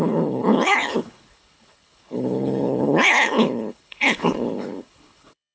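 Young cat growling in long, low growls, three of them, each rising into a higher yowl: an angry cat. A faint click near the end.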